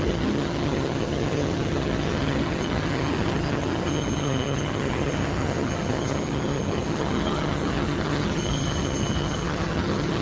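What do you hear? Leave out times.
Loud, steady rush of a mountain stream's whitewater cascade tumbling over boulders.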